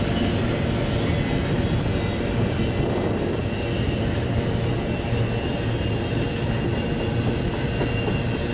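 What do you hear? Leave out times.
Double-stack intermodal freight train's well cars rolling past, a steady rumble of steel wheels on the rails, with faint thin high-pitched squeals at times.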